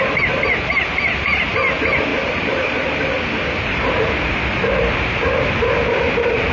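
Southern lapwing (quero-quero) giving a rapid run of sharp, repeated alarm calls, about four a second, which stop a little under two and a half seconds in. These are the distressed calls of an adult whose chick is trapped in a storm drain.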